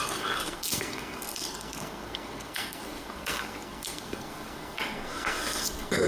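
Boiled crawfish shells cracking and snapping in irregular sharp clicks as they are peeled and eaten, with chewing. Near the end there is a louder mouth noise, under half a second long.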